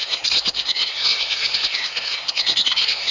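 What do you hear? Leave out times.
Wandering whistling ducks calling as a flock: a dense, continuous chorus of overlapping high whistles and twitters, played as a lure call.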